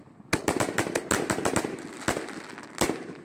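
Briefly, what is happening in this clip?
Willow Explosion 500 g firework cake firing salutes and shells.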